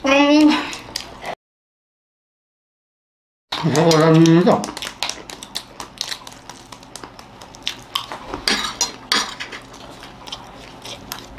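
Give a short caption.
Metal spoons clinking and scraping against plates in many short, irregular clicks as two people scoop up and eat their food.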